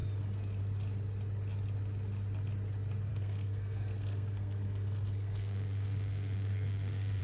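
Gas stove burner flame running steadily with a low hum and hiss, an eggplant roasting directly on it, with faint crackles from the charring skin.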